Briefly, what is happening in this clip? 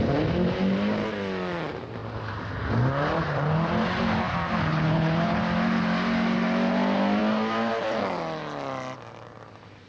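Rally car engines at hard throttle, revving up and dropping back through gear changes as the cars go past, the pitch repeatedly rising and falling.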